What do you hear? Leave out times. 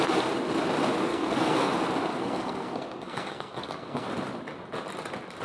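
Dry oat-ring breakfast cereal pouring from a plastic bag into a metal tin: a steady rattling rush that thins out into scattered patters and plastic rustling.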